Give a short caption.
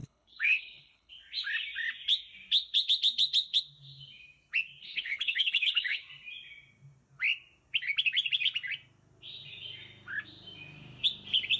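Red-whiskered bulbul singing.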